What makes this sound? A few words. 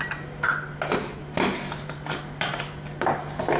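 dishes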